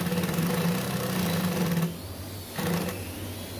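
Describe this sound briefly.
Cordless Makita drill running in short steady bursts while driving screws through a wooden drawer front into a metal bar handle.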